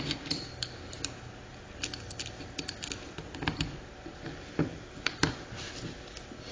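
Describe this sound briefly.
Small flathead screwdriver and a steel double spiral lock ring scraping and clicking against an LS piston as the ring is walked around the wrist-pin groove to seat it. The clicks are short and irregular, with a handful of sharper ones spread through.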